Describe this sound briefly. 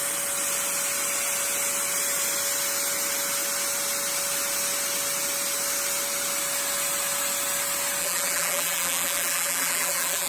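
Steady blower-like hiss with a constant mid-pitched hum running under it, unchanging throughout.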